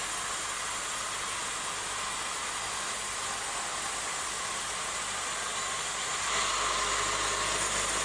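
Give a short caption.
Band sawmill running, its blade cutting lengthwise through a large log with a steady mechanical drone. The deep hum underneath grows weaker or stronger abruptly a few times.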